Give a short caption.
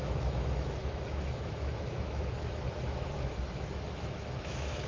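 Cabin noise inside a moving city shuttle bus: a steady low engine and road rumble.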